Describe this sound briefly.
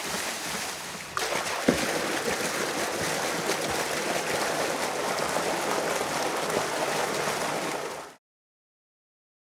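Water gushing from a pipe outlet and splashing into a concrete tank.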